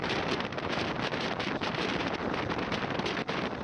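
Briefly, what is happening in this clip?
Wind rushing over the microphone together with the steady rumble and clatter of a passenger train's coaches running at about 110 km/h, heard from an open coach door.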